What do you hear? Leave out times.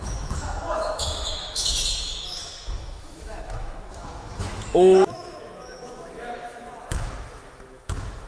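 Basketball bouncing on a wooden gym floor during play, with players' voices in a large, echoing hall.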